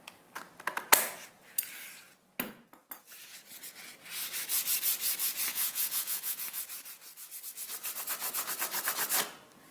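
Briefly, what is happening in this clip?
Hand-sanding a walnut block: fast, even back-and-forth scratchy strokes in two long runs with a short pause between. Before it, a few clicks and a sharp knock as tools are handled.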